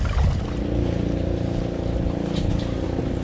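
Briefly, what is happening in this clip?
Motorboat engine running steadily at a distance.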